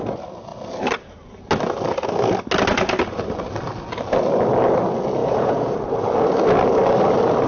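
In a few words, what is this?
skateboard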